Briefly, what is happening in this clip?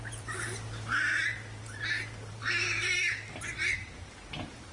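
Piglets suckling from a nursing sow, with scattered small squeaks and clicks as they jostle at the teats.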